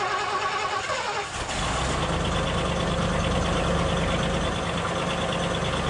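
Old Ford pickup's carbureted V8 on a cold start: the starter cranks for about two seconds, then the engine catches and settles into a steady idle.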